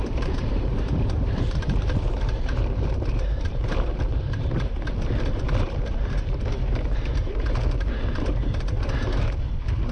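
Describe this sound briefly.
A cyclocross bike ridden fast over rough ground, with wind rushing on the microphone, steady tyre noise, and many small rattles and knocks from the bike.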